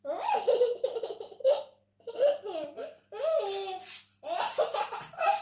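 Young child laughing in a run of high-pitched giggles, starting about a third of half a second in and coming in bursts with short breaks.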